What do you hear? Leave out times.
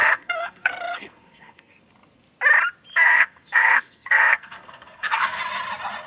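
Several wild turkey gobblers gobbling over and over, the rapid rattling gobbles coming in runs that overlap one another, with only brief pauses between runs.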